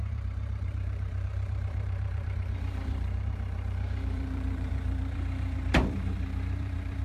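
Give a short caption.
Diesel engine of a 2004 Caterpillar 257 rubber-track skid steer loader running steadily.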